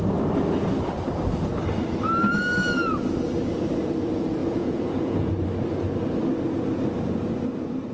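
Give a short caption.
A metre-gauge Rhaetian Railway train running on the rails.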